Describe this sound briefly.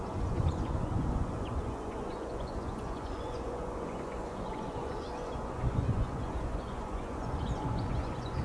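Small birds chirping sporadically over a low outdoor rumble that swells a few times.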